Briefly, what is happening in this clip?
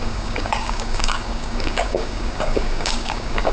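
Close-miked biting and chewing of soft, cream-filled matcha bread with red bean paste: irregular wet mouth clicks and smacks throughout.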